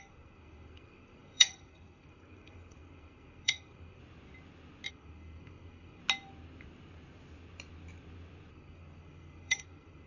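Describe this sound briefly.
Metal spoon clinking against a soup bowl.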